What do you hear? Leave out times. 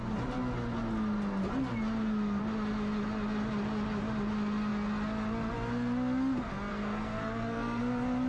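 Rally car engine heard from inside the cockpit, driven hard.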